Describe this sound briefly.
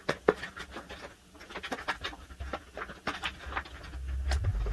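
Clear plastic photocard sleeves in a three-ring binder rustling and crinkling as pages are lifted and turned on the metal rings, with many small irregular clicks.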